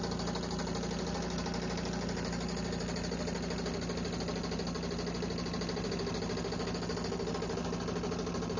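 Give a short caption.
Toy model steam engines running together: a fast, steady mechanical clatter and chuff over a steady low hum.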